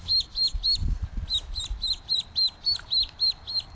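Duckling peeping loudly and without letup, short high peeps about four a second with a brief pause about a second in: the distress call of a duckling set apart from its brood, going through separation anxiety.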